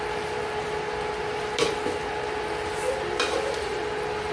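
Cooked spaghetti being stirred and tossed through a creamy sauce in a stainless steel pot, with the wet noodles squishing. The utensil clinks sharply against the pot twice, about a second and a half apart, over a steady hum.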